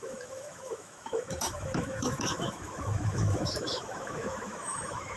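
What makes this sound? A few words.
cutlery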